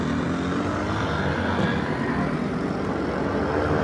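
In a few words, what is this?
motorcycle engine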